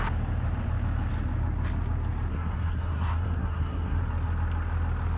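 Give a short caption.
A vehicle engine idling steadily with a deep, even rumble.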